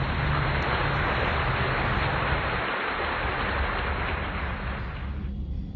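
Steady hiss like static or white noise over a low rumble, fading out about five seconds in.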